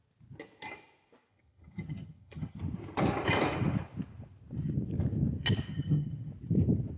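Metal hand tools knocking, scraping and clinking against a tractor diesel engine during dismantling, with two short ringing metallic clinks, one about a second in and one later on.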